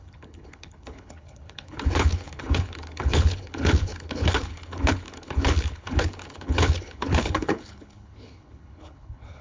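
Kawasaki KX450F's single-cylinder four-stroke engine being kicked over on a cold start: about ten quick kickstart strokes a little over half a second apart, each a sharp clack with a low thump, from about two seconds in to eight. The engine does not catch and run.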